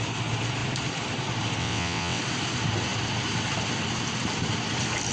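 Boat engine running steadily with a low hum, over a faint wash of background noise.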